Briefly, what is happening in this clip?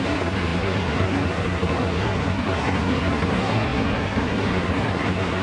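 Modified 4x4 pulling truck's engine idling steadily at the line.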